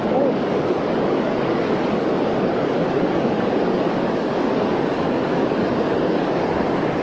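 Creek waterfall rushing steadily, an even, unbroken wash of falling water.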